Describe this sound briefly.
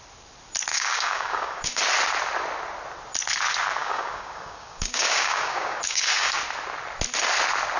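Two .22 LR rifles, a DPMS AR-type rifle with a Gemtech G5 suppressor and a GSG-5, firing single shots with the shooters taking turns.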